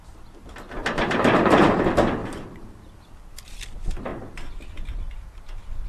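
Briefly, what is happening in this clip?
Ribbed metal roofing panel being shoved across the wooden purlins while it pivots on one screw.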